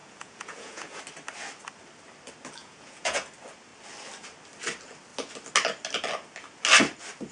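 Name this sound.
dog claws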